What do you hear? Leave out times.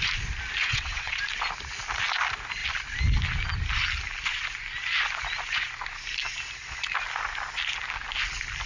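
Footsteps crunching on a crushed-gravel path and stone steps, a steady scatter of small crunches.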